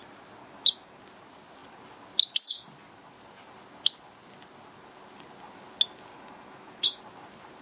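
Rosy-faced lovebird giving about eight short, high chirps at irregular intervals, three of them in quick succession about two and a half seconds in.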